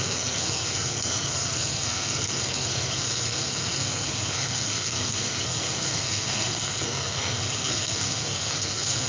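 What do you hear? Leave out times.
Split chickpea fritters frying in hot oil in a pan: a steady sizzle with a few faint clicks scattered through it.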